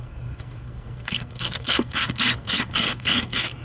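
Makita 18V cordless driver run in short trigger bursts, about three a second, with a thin high motor whine in each burst, backing out a Japanese-standard cross-head screw gently so as not to strip its head.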